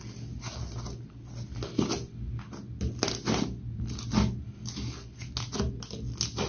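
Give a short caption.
Thick, doughy slime being kneaded, pressed and stretched by hand: a run of irregular sticky crackles and small pops, with tearing sounds as the slime pulls apart.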